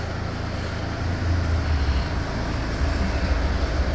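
Low, steady rumbling background noise, with no distinct events.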